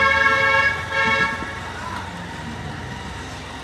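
A vehicle horn held in one long steady honk. It drops about a second in and stops soon after, leaving a low hum of street traffic.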